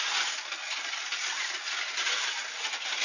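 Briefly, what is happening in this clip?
Slot cars lapping a plastic slot car track.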